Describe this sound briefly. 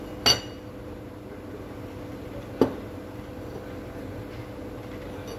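Metal parts of a dismantled impact drill, a steel plate and the chuck, picked up and set down on the workbench.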